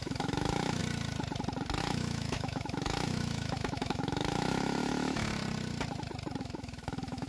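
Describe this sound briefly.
Methanol-fuelled flathead Briggs & Stratton minibike engine running on the stand, spinning the rear wheel, its speed rising and falling several times.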